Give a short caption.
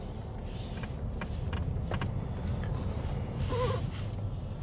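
A Ford hatchback's engine and cabin noise heard from inside as the car pulls away at low speed.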